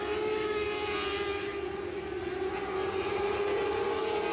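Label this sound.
race car engine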